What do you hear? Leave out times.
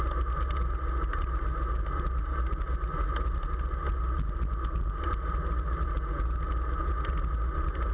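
Strong wind buffeting the microphone of a camera riding on a road bike at race speed: a steady, heavy low rumble with a constant higher hum above it.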